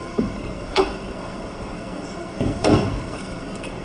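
Steel T-bolt hardware being fitted into the T-slots of a milling machine table: a few sharp metal clicks, the loudest about three seconds in.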